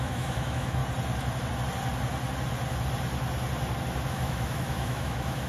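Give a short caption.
Bizon Rekord Z058 combine harvester's diesel engine running steadily at working speed with its threshing machinery, while the unloading auger pours grain.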